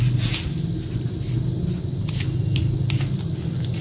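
Hand mixing flour with water in a plastic bowl to knead dough, heard as a few light clicks and soft handling sounds over a low steady hum.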